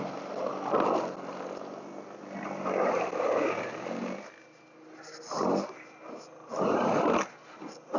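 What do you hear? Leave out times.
Toro Power Clear e21 60-volt battery snow blower running, its electric motor holding a steady hum under a string of loud, uneven bursts as the steel auger bites into snow packed down by car tracks and throws it.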